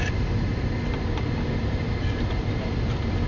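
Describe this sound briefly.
Steady low rumble of running mechanical equipment, with a few faint clicks and taps as the metal pump body is handled into place.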